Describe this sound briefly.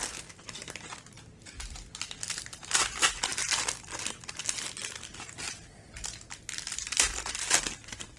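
Foil trading-card pack wrappers being torn open and crinkled by hand, in irregular bursts of crackling.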